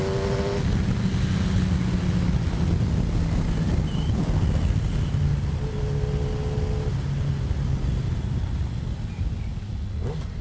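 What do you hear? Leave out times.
Kawasaki ZX-10R's inline-four engine accelerating in gear, its pitch rising.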